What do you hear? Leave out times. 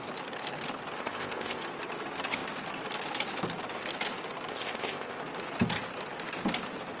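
Overhead chain conveyor in a roof-tile factory running: trolley wheels roll along a curved steel rail with a steady mechanical rattle and irregular clicks and clanks.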